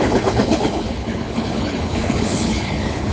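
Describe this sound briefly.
Freight train of tank cars and hopper cars passing close by at speed: steel wheels rumbling and clacking over the rail joints in quick runs, the noise swelling and easing as the cars go by.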